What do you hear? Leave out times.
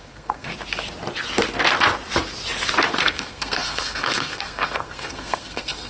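Pages of a glossy magazine being leafed through by hand, the paper rustling in a string of short bursts.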